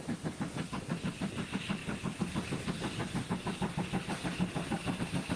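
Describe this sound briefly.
GWR 2800 class 2-8-0 steam locomotive 2857 working a passenger train past, its exhaust beating in a steady rhythm.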